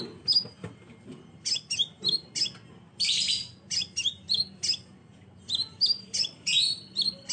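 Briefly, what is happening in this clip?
Crimson sunbird giving rapid, sharp, high chirps in quick runs.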